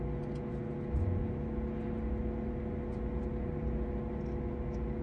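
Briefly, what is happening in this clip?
Light, irregular clicks and scrapes of a small hand tool working a fiddle's wooden body.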